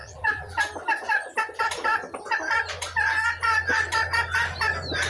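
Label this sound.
chicken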